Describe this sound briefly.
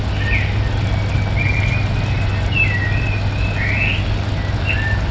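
Thick coconut-milk stew simmering in a stainless steel saucepan, bubbling as it reduces and turns creamy.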